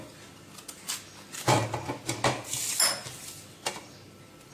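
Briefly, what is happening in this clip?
Irregular knocks, clicks and scrapes of a knife peeling and cutting a pumpkin, with chunks set down on a steel plate.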